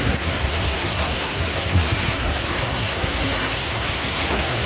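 Heavy rain pouring down steadily in an even hiss, with an uneven low rumble underneath.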